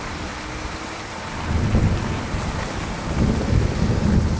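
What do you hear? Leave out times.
City street ambience in a snowstorm.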